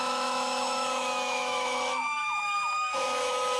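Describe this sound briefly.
Fire trucks sounding air horns and sirens.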